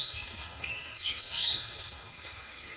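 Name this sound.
insects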